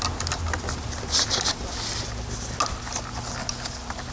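Scattered light clicks and taps of a hand tool and gloved hands working on a heat shield in a car's engine bay, over a low steady hum. The sharpest click comes a little before three seconds in.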